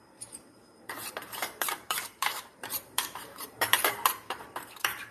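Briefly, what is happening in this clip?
A spoon clinks and scrapes in a small steel bowl, stirring flour into cold water.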